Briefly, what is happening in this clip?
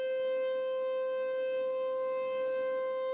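ASC T-128 rotating civil defense siren sounding a steady alert tone, getting louder and softer in slow swells as the horn turns.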